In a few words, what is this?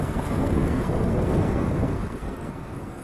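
bus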